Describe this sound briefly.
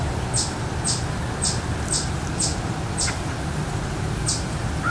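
Distant birds calling.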